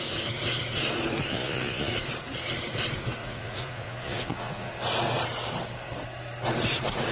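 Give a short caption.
Bissell Helix vacuum running with its crevice tool drawn over car floor carpet: a steady motor hum and rushing air through the nozzle, with scattered small ticks of grit and wood bits being sucked up.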